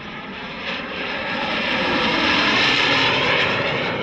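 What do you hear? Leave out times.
Radio-controlled ViperJet model jet flying past.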